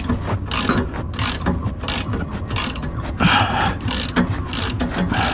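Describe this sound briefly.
Socket ratchet wrench clicking as it turns a fastener on a car's exhaust, in irregular runs of short clicks with a few louder knocks between them.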